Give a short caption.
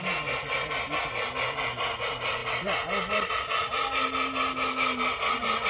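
HO-scale model steam locomotive running with its train.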